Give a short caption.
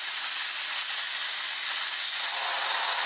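Compressed air jetting from a nozzle through a venturi onto a small fan driving a DC motor: a loud, steady hiss with whistling tones.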